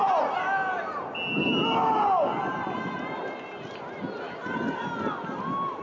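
Voices shouting across an outdoor soccer field: two loud calls, one at the start and one about two seconds in, followed by fainter calls.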